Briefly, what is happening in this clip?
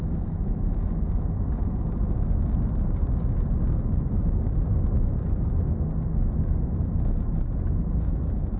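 Car cabin noise while driving: a steady low rumble of engine and tyres on a wet road.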